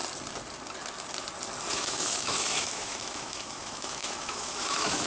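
Duck breast searing on the hot grate of an infrared-burner grill: a steady sizzle with scattered sharp crackling pops, swelling a little about two seconds in.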